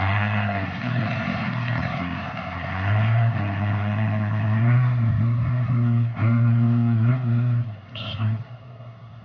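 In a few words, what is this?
truck engine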